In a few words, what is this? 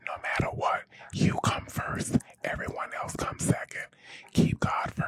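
snack bag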